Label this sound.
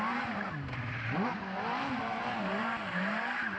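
motorcycle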